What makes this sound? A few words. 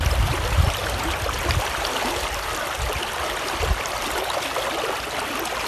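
river water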